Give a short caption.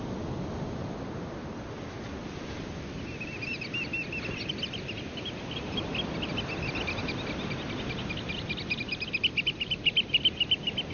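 Surf washing on a shore.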